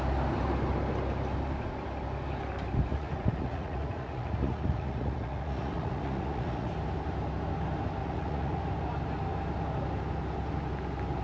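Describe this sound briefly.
Heavy truck's diesel engine running steadily.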